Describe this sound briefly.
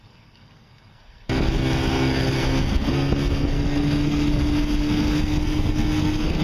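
A motorboat's outboard motor runs and climbs in pitch as the boat speeds away.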